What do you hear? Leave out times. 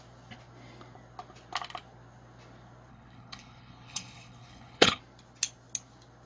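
Scattered sharp metal clicks and clinks of pliers handling a chainsaw's removed chain-brake cover and brake band.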